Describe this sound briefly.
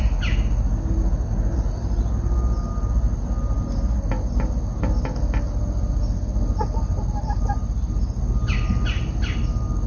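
Hens clucking now and then.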